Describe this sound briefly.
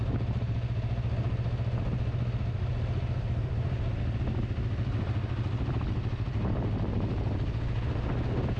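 1994 Kawasaki Vulcan 500's parallel-twin engine running while riding.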